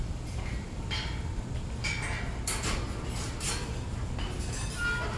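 Light metallic clinks and rattles on a wire birdcage, a handful of sharp clinks spread over a few seconds, the loudest about two and a half seconds in.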